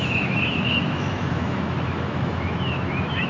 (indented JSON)
{
  "title": "Cra., Bogotá, Colombia - Atmosphere Residential Complex Park Mallorca 2, Modelia, Fontibón",
  "date": "2021-05-18 04:30:00",
  "description": "4:30 a.m. Mono recording. Early morning atmosphere in a residential neighborhood park surrounded by lots of nature, leafy trees and green areas near a main avenue not very crowded at that time. Landscape with diverse bird songs, soft breeze and in the background sound of vehicles passing by (buses, trucks, motorcycles and cars). No sounds of people exercising or voices, no dogs walking.",
  "latitude": "4.67",
  "longitude": "-74.13",
  "altitude": "2549",
  "timezone": "America/Bogota"
}